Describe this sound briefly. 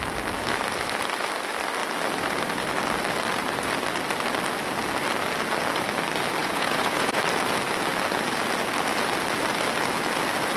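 Steady rain, a dense patter of fine drops falling on the ground and grass.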